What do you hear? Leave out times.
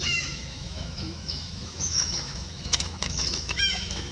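Birds calling.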